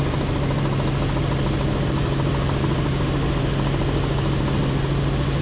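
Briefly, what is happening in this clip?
Helicopter in flight: a loud, steady drone of engine and rotor with a strong low hum that holds unchanged throughout.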